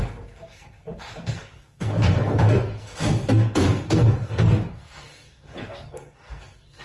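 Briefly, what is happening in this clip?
Household refrigerator door being opened and shut, amid footsteps and handling knocks.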